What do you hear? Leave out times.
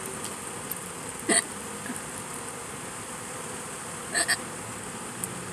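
A person's hiccups.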